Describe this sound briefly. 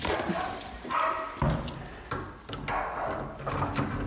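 Small objects being handled: irregular bursts of metallic jingling, clicks and knocks.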